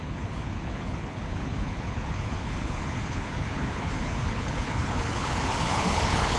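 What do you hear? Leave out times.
Urban road traffic.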